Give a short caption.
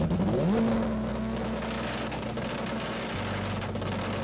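Drag race car engines at high revs.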